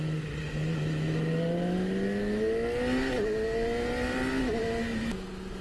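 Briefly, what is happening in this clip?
Yamaha R6 sport bike's inline-four engine accelerating.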